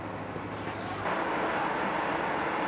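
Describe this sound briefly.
Steady machinery running: a low hum under a continuous rush of noise.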